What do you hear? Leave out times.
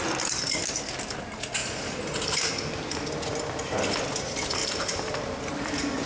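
Keys jangling and clinking on an officer's belt, with footsteps on a hard floor.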